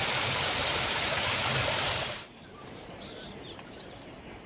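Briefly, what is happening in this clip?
Small mountain stream splashing down over rocks in a steady rush.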